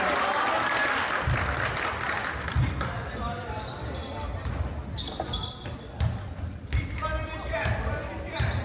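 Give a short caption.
Live basketball game in a gym: the ball bouncing on the hardwood court with short sneaker squeaks. Players' and spectators' voices run underneath, echoing in the large hall.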